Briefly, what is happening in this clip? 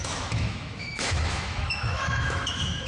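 Badminton doubles rally.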